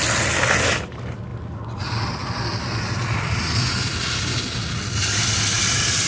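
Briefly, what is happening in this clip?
Steady hissing rustle of cloth rubbing over the phone's microphone.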